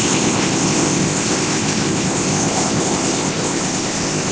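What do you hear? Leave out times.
Soybean seed-processing machinery (cleaner-grader and elevator) running steadily: a loud constant mechanical noise with a steady low hum under it.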